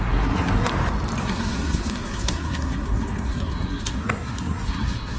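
Bicycle with loaded rear panniers riding away over tarmac: scattered light metallic clinks and rattles from the bike, over steady outdoor background noise.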